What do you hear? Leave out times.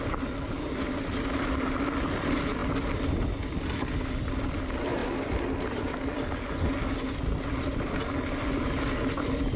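A 2021 Specialized Stumpjumper EVO Comp 29 mountain bike riding a dirt trail, heard from a chest-mounted camera: steady tyre rumble and a constant hum from the moving bike, with wind on the microphone.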